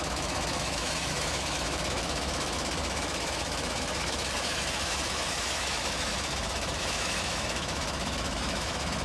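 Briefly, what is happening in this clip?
Tractor diesel engine running with a steady knocking clatter while the tractor rolls on a flat, torn rear tyre.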